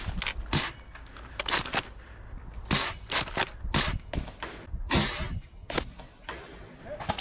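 Foam-dart blasters firing: a string of sharp pops at irregular intervals, some close together, some a second or more apart.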